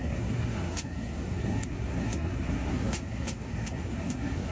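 Diesel locomotive running under way, heard from its cab: a steady low drone with a held tone, broken by sharp clicks at uneven intervals.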